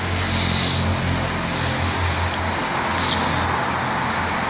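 A low, steady engine hum over a background hiss, dying away about four seconds in.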